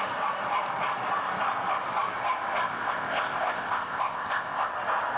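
Model trains running on a layout: a steady whir and rattle of locomotives and coaches on the track, with a fast, even clicking of about four or five ticks a second.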